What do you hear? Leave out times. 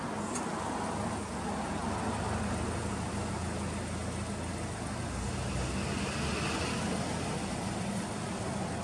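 Subaru Legacy B4's turbocharged flat-four engine idling steadily, heard through its STI aftermarket muffler.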